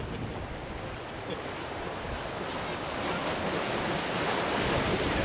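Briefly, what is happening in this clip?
Rushing, churning water of a river rapids raft ride, with wind buffeting the microphone as the raft moves.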